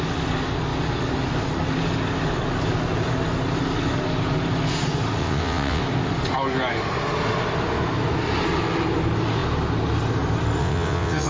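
Steady low outdoor rumble throughout, with a short vocal sound about six and a half seconds in.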